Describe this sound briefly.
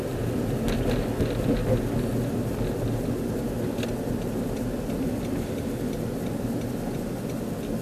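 Car engine and road rumble heard from inside the cabin while driving.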